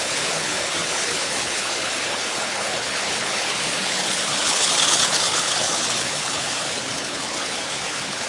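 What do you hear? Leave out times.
Several early-1950s Lionel O-gauge trains running at once.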